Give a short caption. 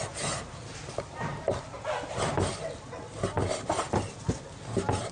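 Cleaver cutting raw beef on a wooden chopping block: irregular knocks of the blade on the wood, a few of them sharp and loud among softer slicing strokes.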